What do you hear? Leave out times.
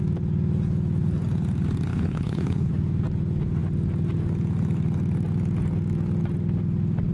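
Trike engine running steadily at cruising speed, heard from the pillion seat over the rush of wind on the microphone.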